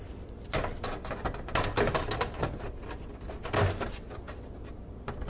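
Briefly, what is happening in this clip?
Bolts being hand-tightened into a plastic engine underbody shield: a few scattered sharp clicks and light scrapes of tool and fastener.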